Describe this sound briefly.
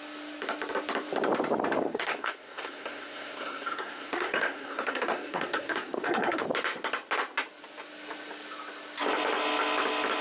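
Small hammer tapping thin wooden slats down into the notched slots of a wooden rack.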